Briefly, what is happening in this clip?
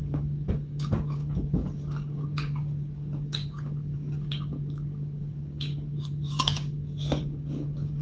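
Crisp green apple slices being bitten and chewed close to the microphone: a string of sharp, wet crunches.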